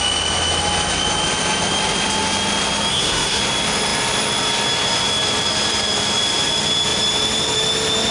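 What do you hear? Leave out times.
A freight train's flatcars loaded with highway trailers rolling past at close range, a steady rumble with whining tones that climb slowly in pitch as the train picks up speed.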